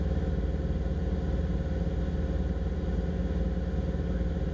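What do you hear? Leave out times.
Cessna 172 piston engine and propeller droning steadily, heard inside the cabin.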